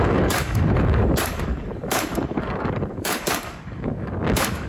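A retro M16A1-style AR-15 rifle in 5.56/.223 fired as rapid single shots, about seven sharp cracks at uneven intervals, some in quick pairs. Wind buffets the microphone during the first second.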